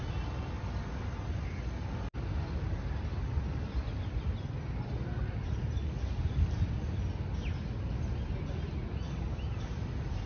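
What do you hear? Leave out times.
Outdoor street ambience: a steady wash of road traffic with a low rumble underneath, and no single sound standing out.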